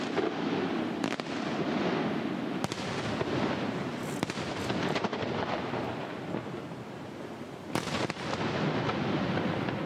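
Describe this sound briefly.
Fireworks display at full intensity: a dense, continuous barrage of aerial shells bursting.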